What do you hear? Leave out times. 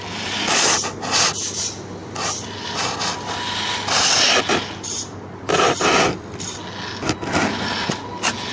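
A small hobby robot's geared DC motors drive it in stop-start bursts across a tiled floor, with scraping and rubbing from the chassis and wheels.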